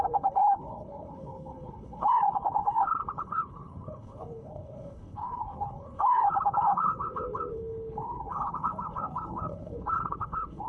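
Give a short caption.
Silver zebra dove (perkutut) cooing.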